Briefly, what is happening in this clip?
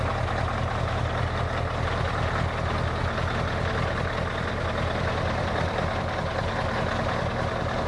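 Scania 460 V8 diesel truck engine idling steadily through a loud open exhaust pipe, with a deep, even pulsing beat.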